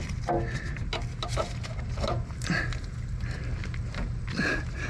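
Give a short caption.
Scraping, clicks and knocks from the stock rubber intake tube being twisted and tugged loose by hand in a cramped engine bay, with a person's panting breath from the effort and a steady low rumble underneath.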